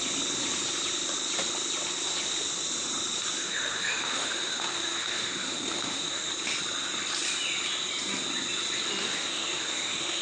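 Insects chirring steadily in rainforest, a constant high-pitched drone on two pitches, with faint scattered rustles and ticks.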